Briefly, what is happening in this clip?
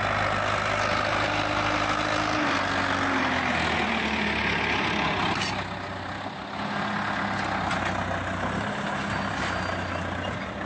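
Preet 60 hp diesel tractor engine running under load as it drags a rear leveller blade through soil.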